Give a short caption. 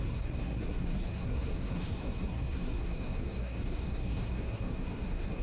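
Night insects trilling: one steady high-pitched note with a fainter lower one and faint chirps, over a low rumbling background.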